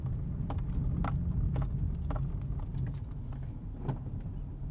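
Car cabin while driving slowly: a steady low engine and road rumble, with irregular sharp clicks and rattles about once or twice a second.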